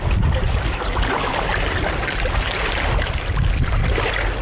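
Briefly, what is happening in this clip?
Seawater sloshing and lapping among concrete tetrapods, with wind gusting on the microphone.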